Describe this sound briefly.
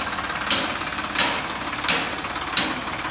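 Tractor diesel engine running steadily.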